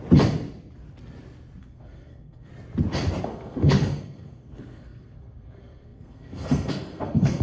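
Karate uniforms snapping and bare feet striking a wooden floor during fast punch, kick, punch combinations, coming in three clusters of two or three sharp swishing hits a few seconds apart.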